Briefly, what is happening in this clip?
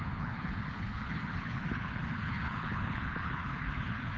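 English Electric Lightning's twin Rolls-Royce Avon turbojets running steadily at taxi power as the jet rolls along the runway.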